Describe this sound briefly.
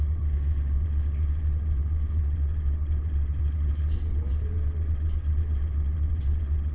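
Steady low rumble of a ship's engine and machinery heard on the bridge, with a few faint clicks.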